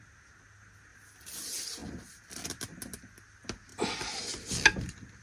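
A hand crimping tool and battery cable being handled: faint rustling and scraping with clicks, starting about a second in. A sharp click comes about four and a half seconds in, and the loudest scrapes come near the end.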